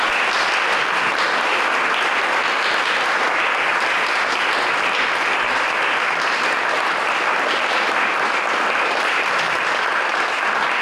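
An audience applauding: dense, steady clapping from many hands that eases slightly near the end.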